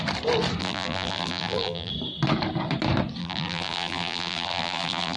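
Plastic courier mailer bag being cut with scissors and then crinkling as hands tear and pull it open. Two sharp knocks come midway.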